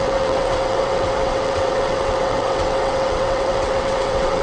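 Desktop computer's cooling fans running steadily: an even whoosh of air with a steady single-note whine.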